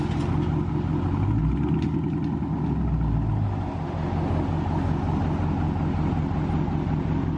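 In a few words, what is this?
car exhaust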